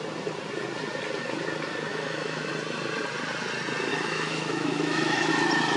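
A motor engine running steadily, growing louder from about four and a half seconds in.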